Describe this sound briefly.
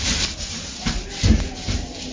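Paint roller rubbing over a door as it spreads paint, with a few dull low thumps at irregular moments.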